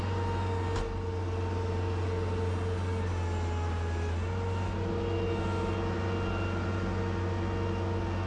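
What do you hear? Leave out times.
Engine of a small snow-clearing machine with a bucket, running steadily, heard from inside its cab.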